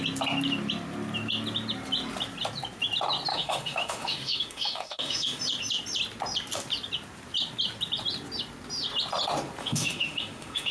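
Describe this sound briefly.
A brood of young chicks peeping.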